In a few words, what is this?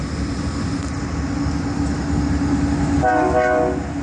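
freight train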